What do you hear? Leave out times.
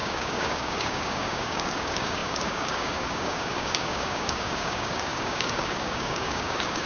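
Steady rain: an even hiss with scattered sharp ticks of single drops striking.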